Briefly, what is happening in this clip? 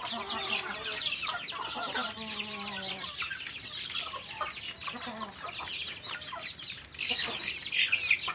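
A flock of chickens feeding: a continuous chorus of chicks' high peeping.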